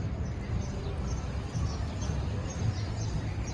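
Street ambience: a steady low rumble with birds chirping over it in many short, high, falling notes.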